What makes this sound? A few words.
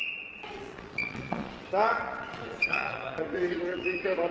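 whistle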